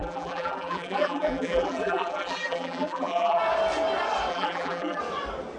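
Spectators' chatter: several voices talking at once and overlapping, with no single voice standing out.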